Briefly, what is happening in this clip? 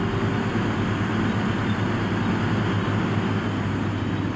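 Heavy diesel earthmoving machinery running steadily under work.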